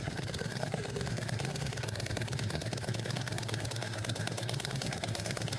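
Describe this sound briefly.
Air-cooled V-twin engine of a 2004 Redneck Rocket Low Life custom chopper idling steadily through its exhaust.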